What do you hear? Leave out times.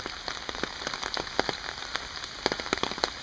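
Steady rain falling on a garden pond, wet stones and foliage, with many sharp close raindrop taps over an even hiss.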